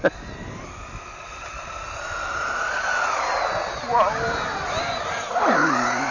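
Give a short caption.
Small electric motor of a WLtoys 4WD RC truck running at speed, a high whine that swells, sweeps up and down in pitch as the truck passes, and fades away.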